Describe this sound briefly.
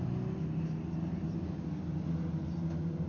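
Engines of a pack of oval-racing saloon cars running hard together as they race around the track, loud and steady with small rises and falls in pitch as cars pass.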